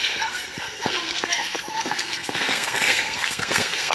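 Running footsteps on a dry, leaf-strewn dirt trail, irregular knocks and crunches underfoot, mixed with short voice sounds from the runners.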